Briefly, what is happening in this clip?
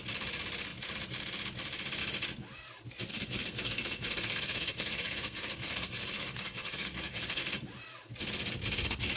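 IBM Wheelwriter 1000 daisy-wheel typewriter printing a stored document automatically: a fast, steady rattle of the print hammer striking the daisy wheel.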